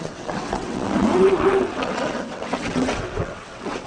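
People crawling over rock in a cave passage: clothing rustling and scuffing against the rock, with scattered small knocks. A short voice sound comes about one and a half seconds in.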